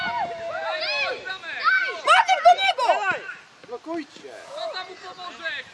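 Several voices calling out and talking over one another, with a few sharp clicks or slaps about halfway through.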